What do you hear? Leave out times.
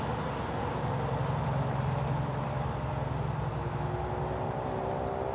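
Steady drone of a distant engine, a low hum under several tones that slowly drift in pitch.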